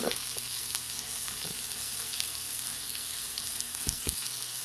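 Redfish fillets frying in butter in a cast-iron skillet: a faint, steady sizzle. Two soft knocks about four seconds in.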